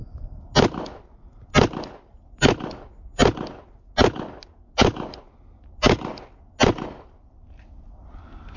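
Glock 17 Gen 4 9mm pistol firing eight shots at a steady pace, a little under a second apart, then stopping about 7 seconds in.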